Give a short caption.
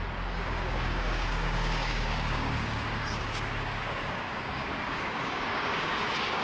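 A van driving past on the street.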